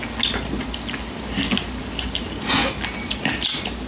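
A person chewing a breaded jalapeño popper filled with cream cheese: faint scattered mouth clicks and soft crunches, with one louder click near the end.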